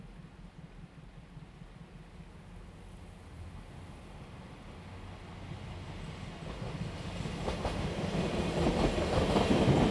Traffic Sound, Train traveling through the sound, Beside the railway tracks
Zoom H2n MS+XY
Yuli Township, Hualien County, Taiwan, October 2014